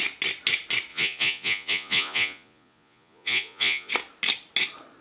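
A spark plug being filed clean by hand with quick back-and-forth scraping strokes, about five a second. The filing stops for under a second near the middle, then a shorter run of strokes follows.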